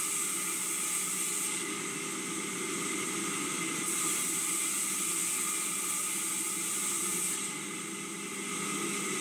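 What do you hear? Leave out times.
Powered sawmill saw running steadily with a machine hum, cutting through timber in repeated passes.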